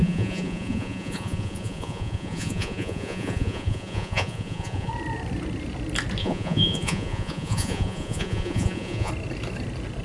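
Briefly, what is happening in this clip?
Close-up eating sounds of a person chewing loaded nachos made with Doritos tortilla chips: faint crunching and wet mouth clicks at irregular moments.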